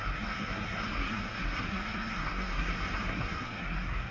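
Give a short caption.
Kawasaki KE100's two-stroke single-cylinder engine running steadily under way, its pitch drifting only slightly, over a constant rushing hiss of wind and road noise.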